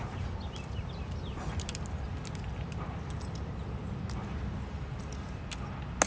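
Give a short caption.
Tomb Guard sentinel's measured footsteps on the marble plaza, his metal-plated shoes clicking softly.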